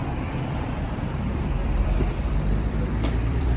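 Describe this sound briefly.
Road traffic noise with a steady low engine hum from a heavy vehicle running close by.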